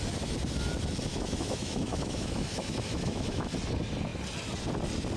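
Heritage electric tram running along its track, heard from an open passenger deck: a steady rumble of wheels on rail and running gear, with wind on the microphone.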